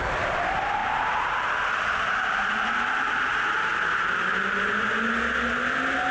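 Sapporo Subway Tozai Line 8000 series rubber-tyred train pulling out of the station and accelerating: several whining motor tones climb steadily in pitch over a loud, steady rushing noise.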